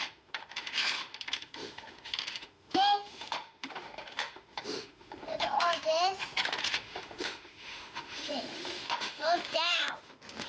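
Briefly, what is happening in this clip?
Battery-powered toy garbage truck's small electric motor whirring steadily as it drives the lift arm.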